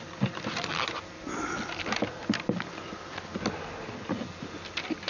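Honeybees buzzing around an open hive, with scattered clicks and knocks from wooden hive frames and comb being handled. The loudest knock comes a little under two and a half seconds in.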